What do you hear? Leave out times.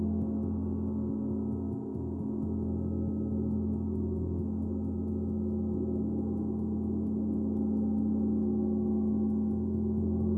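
Gong played as a sustained, steady drone of many overlapping low tones that blend into one continuous wash, with no distinct separate strikes.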